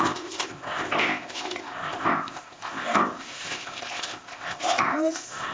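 Kitchen knife chopping on a wooden cutting board, irregular knocks, with quiet talk underneath.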